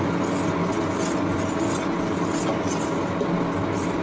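Metal spoon stirring hot milk in an aluminium pan, rubbing and lightly scraping against the pan, over a steady low hum. The milk is being curdled with vinegar to make chhena.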